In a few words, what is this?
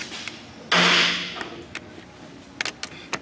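impact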